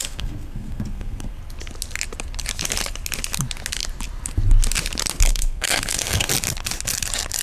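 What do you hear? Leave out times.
Close-miked ASMR mouth sounds from pursed lips and tongue: runs of fast, fine clicks.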